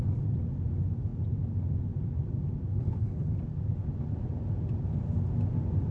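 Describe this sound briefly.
Steady low rumble of a car's engine and tyres, heard from inside the cabin while driving.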